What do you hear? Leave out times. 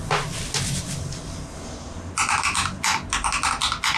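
Typing on a Ducky One 2 SF compact mechanical keyboard.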